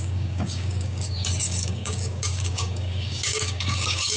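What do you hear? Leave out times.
Steel slotted spoon scraping and clinking against the inside of a stainless-steel mixer-grinder jar while ground kebab mixture is scooped out, in irregular scrapes and sharp clicks. A steady low hum runs beneath.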